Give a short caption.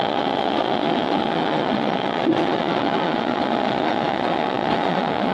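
RC model MAN tipper truck's sound module playing a diesel truck engine running steadily.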